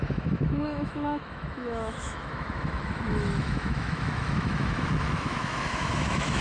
Soundscapes > Urban
Car passing by, recorded with a mobilephone Samsung Galaxy S25, recorded in windy and rainy evening in Tampere suburban area. Wet asphalt with a little gravel on top and car had wintertyres
car, driving, city, tyres